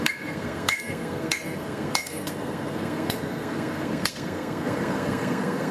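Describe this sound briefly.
Hammer blows on the steel of a pattern-welded sword blade at the anvil.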